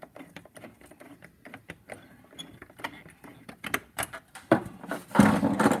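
Loosening a hose clamp on a pickup's plastic air intake tube with a hand tool: a run of quick small clicks, then louder rustling and knocking near the end.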